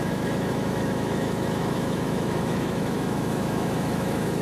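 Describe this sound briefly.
Troy-Bilt Pony riding mower's engine running steadily as the mower is driven.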